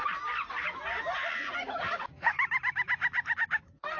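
People laughing, then a fast, even run of high clucking calls like a hen's cackle, about eight a second, cutting in abruptly past the halfway point and stopping just as suddenly near the end.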